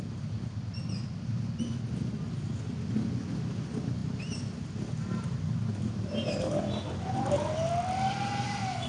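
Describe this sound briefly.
Congested road traffic: a steady low rumble of car, truck, bus and motorcycle engines moving slowly.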